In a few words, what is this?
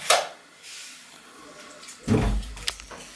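handling noise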